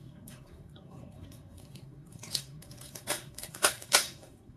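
King crab leg shell being cracked apart by hand: a run of sharp cracks and snaps, the loudest two coming close together about four seconds in.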